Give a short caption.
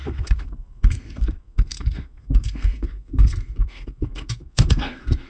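Irregular clicks and light knocks of hand tools and metal parts being handled during work on a motorcycle engine's top end.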